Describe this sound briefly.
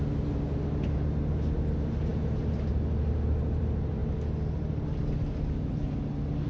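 Scania bus engine running steadily under way, its note shifting a few times.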